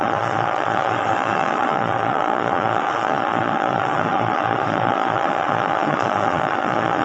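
Steady background hum and hiss of room noise, with one sharp click near the end.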